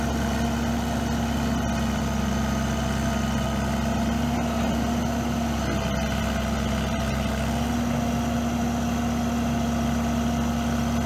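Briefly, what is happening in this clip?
Ford Versatile 276 tractor's four-cylinder diesel engine running at a steady, fast speed.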